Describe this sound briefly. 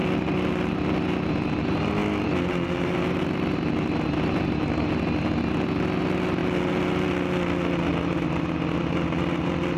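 Quadcopter's electric motors and propellers whirring in a steady hum, heard from the camera on the craft itself.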